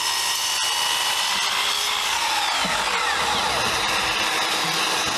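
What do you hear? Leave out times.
Thickness planer running steadily.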